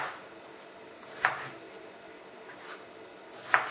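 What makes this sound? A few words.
knife cutting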